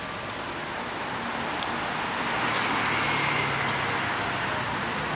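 Road traffic running past. It grows louder about halfway through as a vehicle passes, with a low engine hum under the noise.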